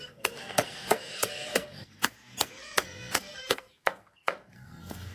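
A large knife chopping leafy green vines against a wooden block, a steady run of sharp chops at about three a second.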